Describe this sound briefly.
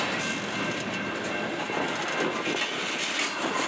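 Steel wheels of a freight train's covered hopper cars rolling over a worn bolted rail joint, clicking and clacking in quick pairs as each truck crosses it, over the steady rumble of the passing cars.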